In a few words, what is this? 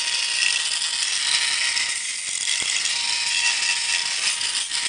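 power tool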